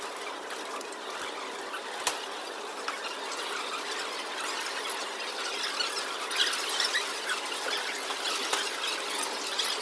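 Chalk writing on blackboards: quick scratching, tapping and squeaks from two people writing at once, over a steady hiss, getting busier toward the end.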